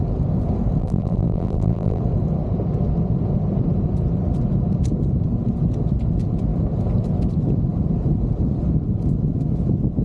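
Wind rushing over the microphone of a camera riding on a moving bicycle: a steady low rush, with scattered faint light ticks through the middle.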